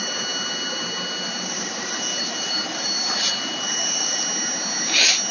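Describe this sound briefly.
Vibratory stress relief exciter motor running up in speed in manual speed-up mode, reaching just over a thousand rpm: a steady mechanical whirr with thin high whining tones that grows gradually louder.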